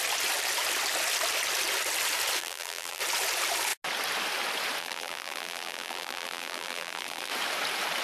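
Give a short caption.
Stream water rushing steadily over rocks, an even splashing hiss.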